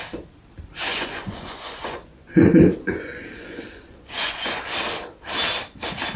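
A person blowing several puffs of breath over a spoonful of hot chilli to cool it, with one short, louder knock about two and a half seconds in.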